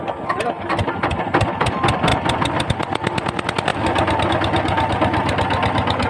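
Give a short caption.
VST Shakti power tiller's single-cylinder diesel engine starting up: a few separate firing knocks.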